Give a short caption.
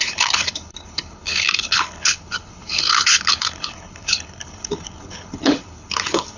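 Scissors snipping through a thin paper plate in several short runs of cuts.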